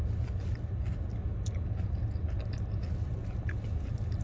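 A person chewing food, with a few faint mouth clicks, over a steady low hum in a car's cabin.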